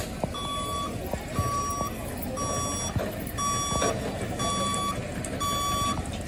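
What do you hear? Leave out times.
Boardwalk tram car's warning beeper.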